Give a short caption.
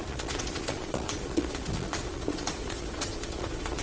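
Omelette frying in a non-stick pan, puffed up by hot air trapped under the egg: scattered, irregular crackles and pops over a faint steady hum.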